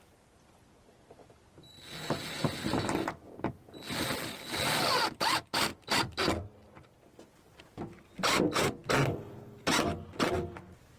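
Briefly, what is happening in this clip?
Cordless drill-driver driving screws through a wall vent hood's flange into shed siding.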